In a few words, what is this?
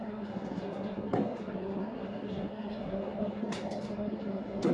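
darts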